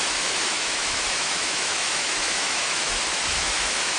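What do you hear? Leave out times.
Waterfall pouring and splashing onto rock: a steady, even rushing hiss that dips slightly in level a few times.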